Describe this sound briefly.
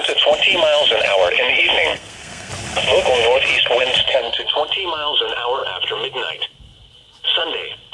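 A weather forecast read over the radio.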